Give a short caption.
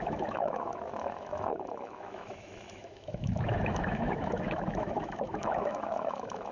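Scuba diver breathing through a regulator underwater.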